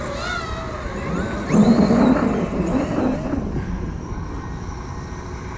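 Traxxas XRT RC monster truck's brushless electric motor whining, its pitch rising and falling with the throttle, with a louder rush of tyres on sand and grass about one and a half seconds in. The sound fades as the truck drives off into the distance.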